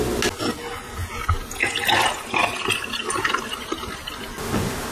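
Hibiscus drink being poured from a glass pitcher into a glass of ice: quiet, irregular drips and splashes with small sharp clicks and pings from the ice.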